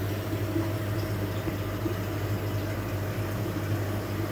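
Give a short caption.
Air-driven aquarium sponge filter bubbling steadily, with a low steady hum underneath.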